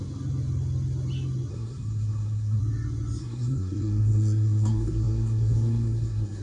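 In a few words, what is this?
car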